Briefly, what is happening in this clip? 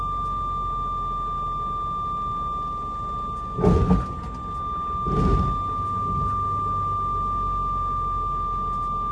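Truck engine running, heard from inside the cab, under a steady high-pitched tone.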